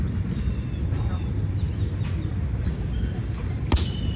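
A single sharp slap of a hand striking a volleyball about three and a half seconds in, over a steady low background rumble.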